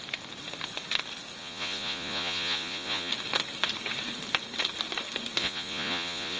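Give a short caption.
Wet snow falling in the forest.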